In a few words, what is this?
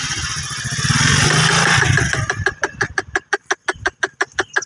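engine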